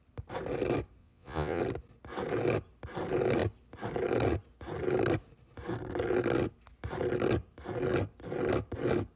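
Mouth-made imitation of scratching: about a dozen raspy, breathy strokes at roughly one and a half a second, each about half a second long, voiced in time with fingers miming the motion in the air rather than touching anything.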